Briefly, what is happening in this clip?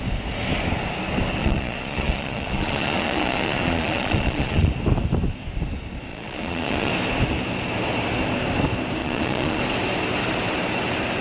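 Boeing 737-900ER's CFM56-7B jet engines running at taxi power: a steady high whine over a broad rumble.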